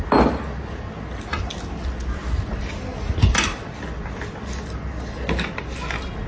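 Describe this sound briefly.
Eating by hand: fingers mixing rice and curry on plastic plates, with soft smacking and squishing.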